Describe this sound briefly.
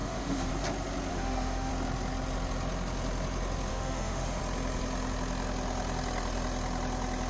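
Manitou TLB-740S backhoe loader's four-cylinder turbocharged Kirloskar diesel engine idling.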